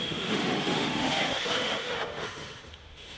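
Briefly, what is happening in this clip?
ARRMA Kraton 6S RC truck driving.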